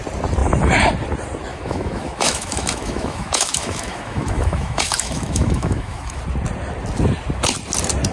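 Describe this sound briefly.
Dry dead twigs and branches snapping with sharp, irregular cracks, more than a dozen of them, over rustling and crunching of brush and thin snow.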